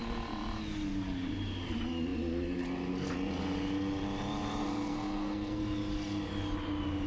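Motorcycle engine running while riding, heard from the rider's seat over road and wind rumble. The engine note dips about a second in, climbs and holds steady, then eases off near the end.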